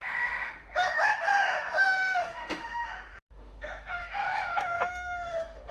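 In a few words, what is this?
rooster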